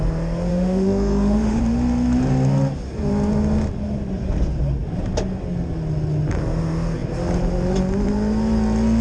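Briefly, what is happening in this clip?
Rally car engine heard from inside the cockpit, driven hard through a stage. Its pitch climbs under acceleration and drops back again and again as the driver shifts and lifts.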